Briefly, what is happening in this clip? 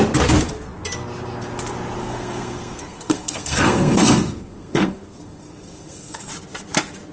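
Dishes and cookware clattering as they are handled: a string of knocks, clinks and scrapes with short pauses between.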